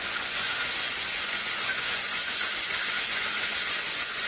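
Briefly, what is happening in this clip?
Ricco electric mixer grinder's motor running steadily with a high whine, blending chunks into liquid in its steel jar.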